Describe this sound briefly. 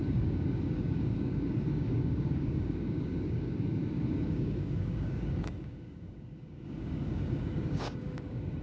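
Steady cabin noise of a Boeing 737 in flight on approach: a low engine and airflow rumble with a few faint steady hums on top.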